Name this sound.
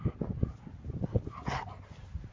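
dog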